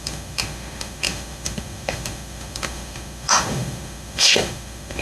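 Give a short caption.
Scattered small clicks and taps of a paintbrush handle knocking against a plastic tub of water as a cat paws and mouths it.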